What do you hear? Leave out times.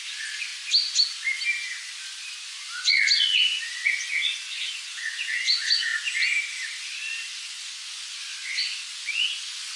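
Several small birds chirping and calling in short, quick phrases, with a faint steady hiss underneath.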